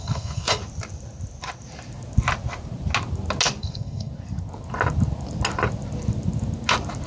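Scattered sharp clicks and taps of metal pliers handled among engine-bay hoses and fittings, with a few louder clacks, the loudest about halfway through.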